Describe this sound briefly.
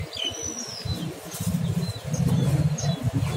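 Small birds chirping.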